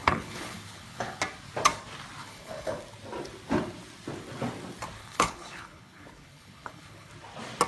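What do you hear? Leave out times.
Stir-frying noodles and vegetables in a metal wok: a steady sizzle with a spatula scraping and knocking against the wok in irregular sharp clacks.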